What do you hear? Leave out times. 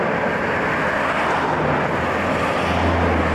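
Street traffic.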